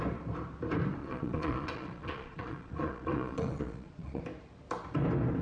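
Handling clicks and small knocks from a radiator valve being worked by hand: the union nut below it, then the plastic thermostatic head being gripped and turned. A louder knock about four and a half seconds in.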